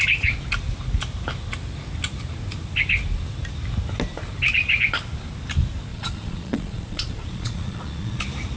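A bird calling in short, quick chirping phrases, four times, over a low steady rumble, with scattered sharp clicks.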